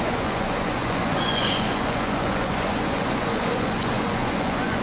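Steady, high-pitched insect chorus outdoors, with a rapid pulsing high trill about a second long that repeats three times, roughly two seconds apart.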